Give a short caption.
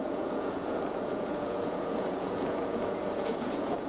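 Cab interior of a Class 87 25 kV AC electric locomotive running at speed: a steady hum from the locomotive over the continuous rumble of wheels on rail, with a few sharp clicks.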